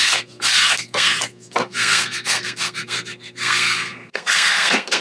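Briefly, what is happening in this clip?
Masking tape being burnished onto a painted wooden board with a hand tool.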